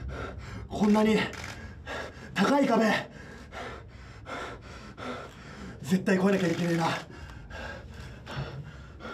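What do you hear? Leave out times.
A man gasping and panting heavily, out of breath after a wrestling match.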